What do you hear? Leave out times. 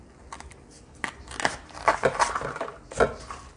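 Outer bracts being peeled off a banana blossom by hand.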